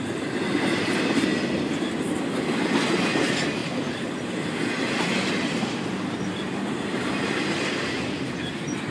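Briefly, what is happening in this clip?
CSX double-stack intermodal freight cars rolling past at speed: a steady rumble of steel wheels on rail.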